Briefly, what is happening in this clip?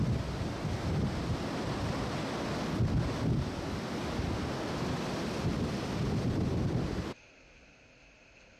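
Hurricane eyewall winds roaring and buffeting the microphone.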